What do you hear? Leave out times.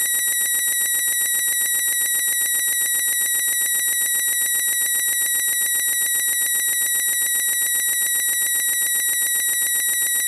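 A young man's high-pitched squeal, held at one unchanging pitch without a break.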